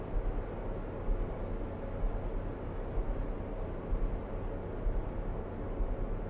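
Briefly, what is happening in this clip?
A low, steady droning rumble made of many held tones.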